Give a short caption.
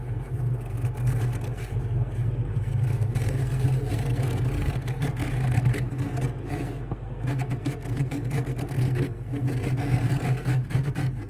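Bare fingers scraping thick frost off the inside of a freezer, with rapid crunchy, crackling scrapes over a steady low hum.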